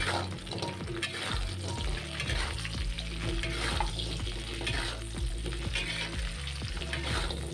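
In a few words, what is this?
stir-frying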